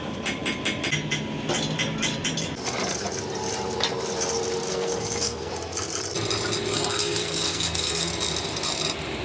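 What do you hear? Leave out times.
Metal clinks and rattles from workshop work on a steel trailer axle and its lifting chains, with voices talking in the background. The background changes abruptly a few times.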